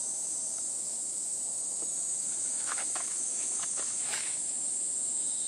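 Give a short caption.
Cicadas singing in the trees.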